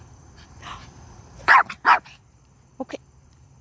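Yorkshire terrier barking twice, less than half a second apart, about two seconds in: a small dog's impatient demand for the ball to be thrown.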